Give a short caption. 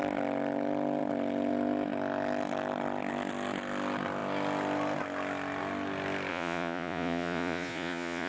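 Motorcycle engine held at high revs through a long burnout, the rear tyre spinning on asphalt and smoking.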